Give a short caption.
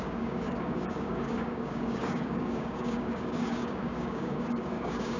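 Small paint roller rolled back and forth through wet paint on a wooden cabinet door, a soft swishing rub with each stroke, over a steady low hum.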